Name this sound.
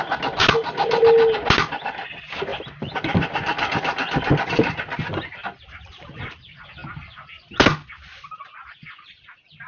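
nail gun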